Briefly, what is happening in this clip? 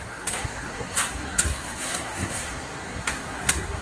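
Metal spatula scraping and tapping on a flat-top steel griddle while a pancake is worked and flipped: a handful of sharp clicks over a steady low rumble.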